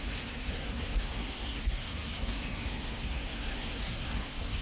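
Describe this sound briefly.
Huge flock of dark songbirds calling all at once, a dense, steady, hiss-like din of countless overlapping chirps.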